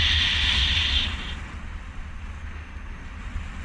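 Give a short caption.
Wind rushing over the camera's microphone in flight under a speedflying wing.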